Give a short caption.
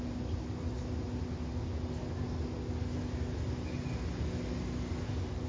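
Standing diesel passenger train idling: a steady low engine hum with a few held tones.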